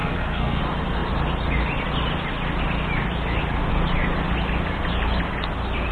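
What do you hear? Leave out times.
Wind rumbling on the microphone.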